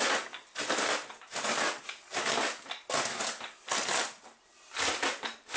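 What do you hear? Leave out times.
Wooden rolling pin pressed and rolled over a cotton pillowcase full of hard, dried stale bread, crushing it into crumbs.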